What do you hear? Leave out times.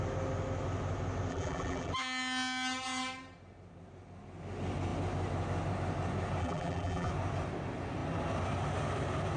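Alstom ALS-class diesel-electric locomotive running steadily at the platform.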